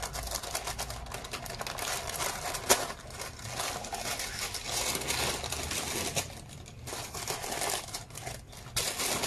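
Tissue paper wrapping rustling and crinkling as it is handled and folded back inside a cardboard gift box, in uneven bursts, with a sharp click about three seconds in.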